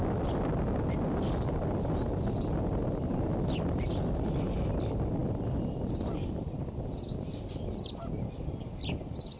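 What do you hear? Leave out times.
Bald eagle eaglets peeping.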